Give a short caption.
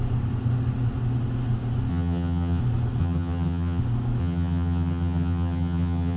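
A steady low hum that holds the same pitch and level throughout.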